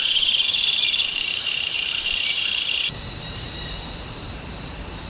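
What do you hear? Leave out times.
Woodland insect chorus picked up by trail-camera microphones: rhythmic high-pitched chirping.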